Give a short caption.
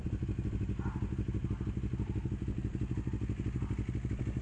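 CFMoto NK400 motorcycle's parallel-twin engine idling steadily through an aftermarket Akrapovic twin-pipe exhaust.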